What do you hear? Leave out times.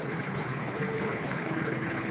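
Steady background street noise: the hum of passing traffic.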